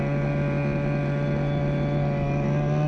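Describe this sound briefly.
Go-Ped stand-up scooter's small two-stroke engine accelerating.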